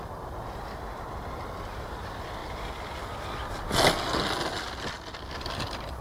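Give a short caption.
Wind rushing steadily on the microphone while a Multiplex FunCub RC plane lands on grass.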